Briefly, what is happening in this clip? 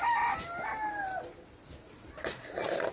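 A rooster crowing faintly in one long, drawn-out call.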